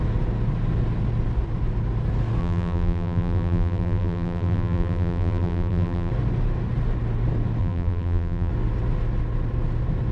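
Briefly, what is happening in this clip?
A vehicle's engine running steadily under road and tyre noise, heard from inside the cab while driving: a constant low drone with no change in pitch.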